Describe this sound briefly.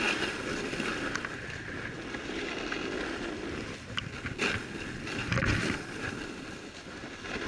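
Snowboard sliding down a groomed slope: a steady scraping hiss of the board on the snow.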